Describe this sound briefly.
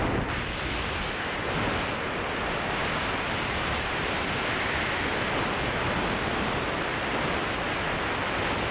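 Rush of freefall wind buffeting the microphone, a loud, steady hiss of air during a skydive.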